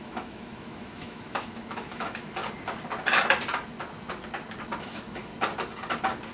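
Light clicks and rustling from small toy parts and their packaging being handled and rummaged through, busiest about three seconds in, with a single dull thump near the end.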